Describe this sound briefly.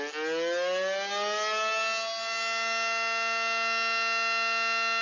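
Outdoor civil-defense warning siren winding up.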